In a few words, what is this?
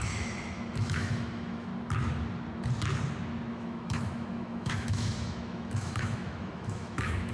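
basketball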